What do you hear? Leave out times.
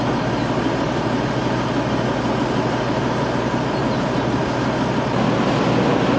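Steady drone of heavy diesel vehicles idling over a wash of street traffic noise.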